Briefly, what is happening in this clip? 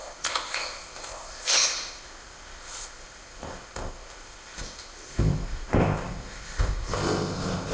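A sharp knock and a few light knocks.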